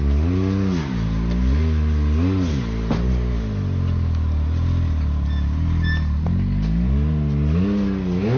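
Side-by-side UTV engine revving up and down in repeated throttle blips as the machine climbs a rock obstacle. It holds steadier for a few seconds, then revs higher again near the end.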